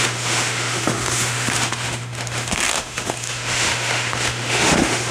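Plastic bubble wrap crinkling and crackling as it is handled and pulled off a packed item, in a steady run of crisp rustles.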